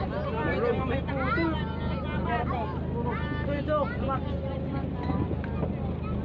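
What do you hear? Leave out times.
An engine on a fishing boat running steadily with a low hum, under background chatter of several voices.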